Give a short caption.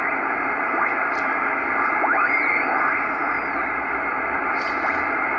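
Receiver audio from a Ten-Tec Corsair II HF transceiver on the 20-metre band: steady band-noise hiss through its narrow single-sideband passband. A few whistles slide up or down in pitch as the main dial is tuned across signals.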